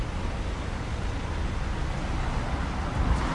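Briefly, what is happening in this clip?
City road traffic: a steady low rumble from a queue of cars idling and creeping forward.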